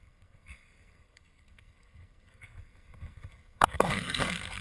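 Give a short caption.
Wind buffeting and handling noise on a head-mounted camera's microphone while a climber moves on granite.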